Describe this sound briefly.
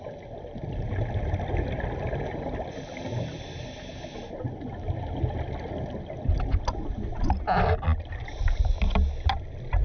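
Scuba regulator breathing heard underwater.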